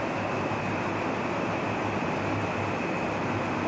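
Steady fan noise in a room: an even hiss over a low hum.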